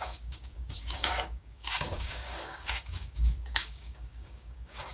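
Sheet of A4 paper rustling and crinkling as hands crease its edge and tuck the folded flap into a slit, with a sharper crackle about two-thirds through.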